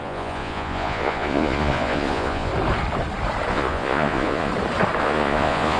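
Ocean surf washing on the beach, with wind buffeting the microphone.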